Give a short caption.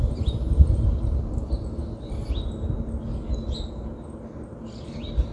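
Small birds chirping on and off, over a low rumbling background, around a ewe in labour.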